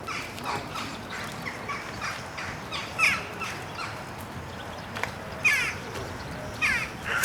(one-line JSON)
{"title": "Knossos Ruins, Crete - crows", "date": "2012-09-28 14:09:00", "description": "crows and other birds chatting in the trees, visitors approaching", "latitude": "35.30", "longitude": "25.16", "altitude": "99", "timezone": "Europe/Athens"}